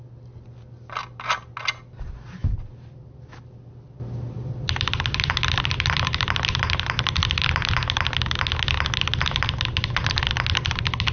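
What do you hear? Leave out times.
Continuous fast typing on a Bear65 v2 Alice-layout mechanical keyboard with Red Jacket switches, an aluminium plate and plate foam fitted.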